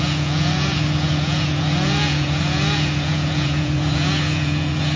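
A motor running steadily with a low hum, with short rising-and-falling whines repeating over it.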